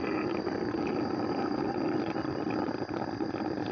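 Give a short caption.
Honey being sucked out of Heterotrigona itama stingless-bee honey pots through a suction tube: a continuous slurping, gurgling rush of honey and air with many small crackles.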